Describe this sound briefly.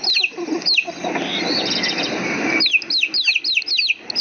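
Chickens clucking.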